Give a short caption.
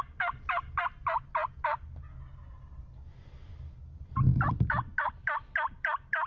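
Hen turkey yelping on a mouth call, loud and close.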